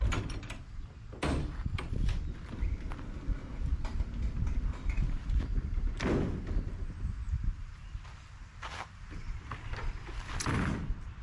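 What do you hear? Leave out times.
Rear ramp door of an enclosed car trailer being unlatched and lowered by hand: a series of separate metal clanks and knocks from the latches and hinges.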